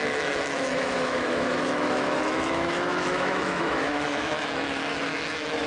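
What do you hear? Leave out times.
Engines of off-road race vehicles running on the dirt course, several at once, their pitch rising and falling as they accelerate and back off.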